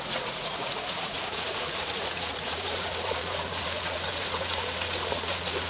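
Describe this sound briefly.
Water pumped by a solar-powered submersible tube well pouring from the discharge pipe and splashing into a concrete tank: a steady, continuous rushing splash.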